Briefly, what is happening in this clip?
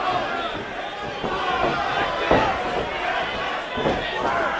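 Crowd noise in an arena.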